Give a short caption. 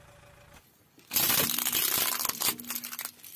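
Car tyre rolling over and crushing objects.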